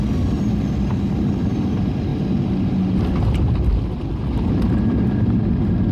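Jet airliner on its landing rollout, heard inside the cabin beside the wing: a loud, steady rumble of engine and runway with a low hum, swelling a little about three seconds in.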